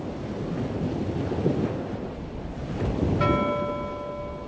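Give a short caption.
Ocean surf.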